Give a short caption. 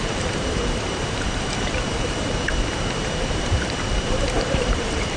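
Underwater ambience heard from just below the surface.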